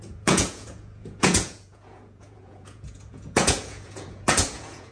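Pneumatic nailer fired four times into pine floorboards, each shot a sharp double crack, the shots coming one to two seconds apart. Near the end a steady hiss takes over.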